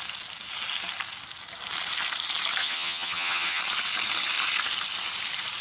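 Whole quail deep-frying in hot cooking oil in a small pot: a steady sizzle with fine crackling as the bubbling oil fries the bird.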